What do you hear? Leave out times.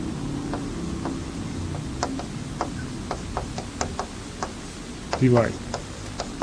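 Chalk clicking against a blackboard as a diagram is drawn: a series of short, sharp, irregularly spaced ticks.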